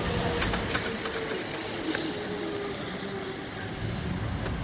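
Railroad level crossing with its barriers down: a steady tone that shifts about two seconds in and fades soon after, with a run of sharp clicks about a second in, over low road and wind noise.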